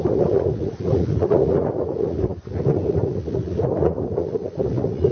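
Wind buffeting the microphone: a loud, uneven rumble that dips briefly about halfway through.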